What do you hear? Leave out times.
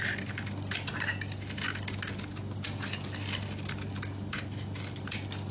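Knife blade shaving a bar of dry, varnished soap, with crisp crackling scrapes as flakes break off, in irregular strokes.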